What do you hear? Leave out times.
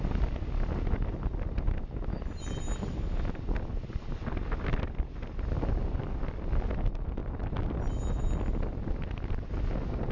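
Railway track tamping machine working on the line: a dense, heavy mechanical rattle and drone of its vibrating tamping units and engine.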